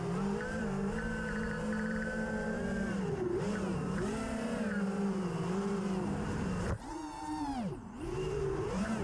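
An FPV quadcopter's four brushless motors (Hyperlite 2206 2300kv, spinning 5-inch three-blade props) are whining, the pitch rising and falling with the throttle. About six and a half seconds in, the throttle is cut: the whine drops sharply and sweeps down in pitch, then comes back up about a second later.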